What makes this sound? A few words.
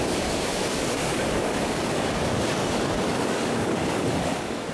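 water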